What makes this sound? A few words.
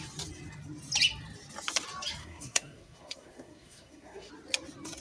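paper doll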